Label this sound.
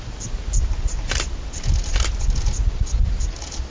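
insect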